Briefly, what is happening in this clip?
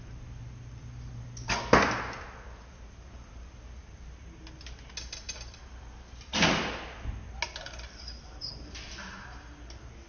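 Bows being shot at an indoor archery range.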